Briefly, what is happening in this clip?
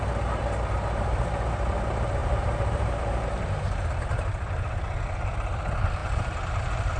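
Diesel engine of a JCB 3DX backhoe loader running under varying load as the backhoe arm swings and dumps soil, its note stepping up and down, with a tractor's engine running alongside.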